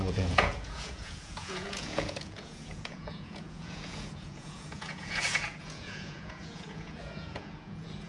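Plastic EV charger and its plastic wall bracket being handled as the charger is seated and the bracket's key lock is worked: scattered light clicks and rubbing, with a louder scrape about five and a half seconds in.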